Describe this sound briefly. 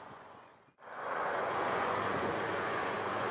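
Dash 8 Q400 turboprop on approach: a steady low propeller drone under a broad rush of engine and air noise.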